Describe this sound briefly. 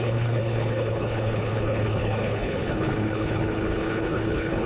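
Kawasaki Z900RS's inline-four engine running through a full-system exhaust while cruising in a road tunnel. The engine note slowly rises and falls.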